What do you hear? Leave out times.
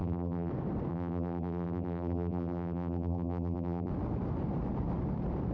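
Car driving at a steady road speed: continuous, even road and wind noise with no change in pitch or level.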